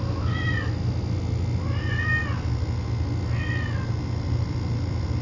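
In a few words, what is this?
cat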